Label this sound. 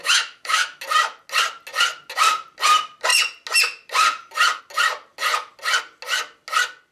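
metal file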